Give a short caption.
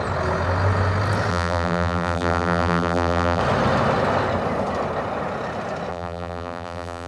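Scania R560 hooklift truck's V8 diesel engine running as the truck pulls away and manoeuvres, its note rising and falling with the throttle.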